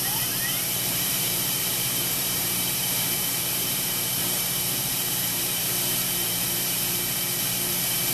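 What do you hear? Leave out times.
High-speed electric motor and spindle on a test rig, running with a steady whine.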